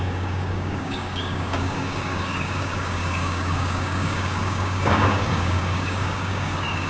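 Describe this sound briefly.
Scale RC hydraulic excavator running with a steady low hum as it slews and works its boom and bucket, with a few sharp knocks scattered through.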